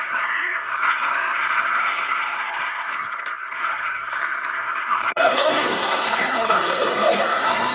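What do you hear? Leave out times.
Game sound from basketball games in gyms: crowd voices and shouts with a basketball bouncing.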